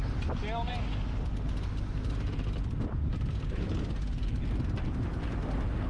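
Strong wind buffeting the microphone over water rushing along the hull of a sailboat under way. A brief voice cuts in about half a second in.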